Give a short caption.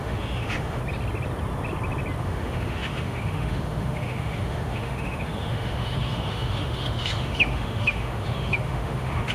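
Many wild birds calling together: a steady stream of short chirps and sharp downward-sliding calls.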